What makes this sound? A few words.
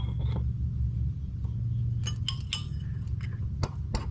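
crankshaft pulley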